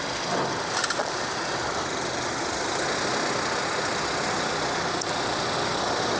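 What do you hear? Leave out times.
Steady vehicle noise of cars running on a street, slowly growing a little louder.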